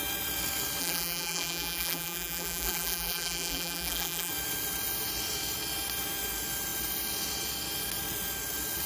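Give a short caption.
A CNC cutting machine cutting the outer contour of a part: a steady hiss with a steady whine over it. The hiss sweeps in a slow repeating wave as the cutting head travels.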